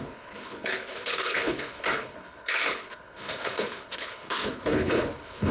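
Irregular clinks and knocks of metal kitchenware being handled in a sink, the loudest about two and a half seconds in.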